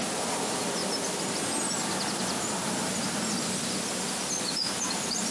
Weston Dairy Campsite, Worth Matravers, Swanage, UK - Early Sunday morning in a Dorset Field
Campsite at 5.17am on a Sunday. Everyone is asleep. There's some traffic/farm noises coming from somewhere but I can't work out where.
Tascam DR40, built-in mics, lo-pass on.
Levels were up quite high so a bit of noise has been introduced.